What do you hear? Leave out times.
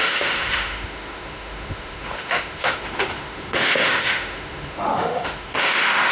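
.22 LR smallbore rifle shots from the firing line: about six sharp cracks at uneven intervals, several trailing off in a short echo.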